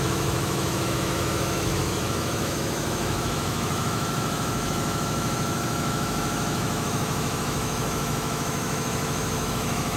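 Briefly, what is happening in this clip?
Marine diesel engine and engine-room machinery running steadily in a ship's enclosed engine room: a loud, even drone with a constant hum of several steady tones.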